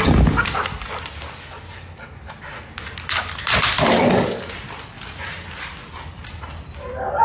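Dogs moving about with thumps and rustling, then a dog gives a few short, high yips near the end.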